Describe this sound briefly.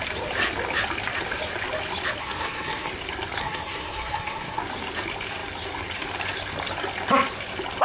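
Dogs playing together.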